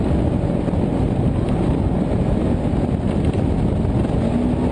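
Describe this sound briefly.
Polaris RZR side-by-side under way across sand, its engine running steadily, heard from the open cab with wind noise on the camera.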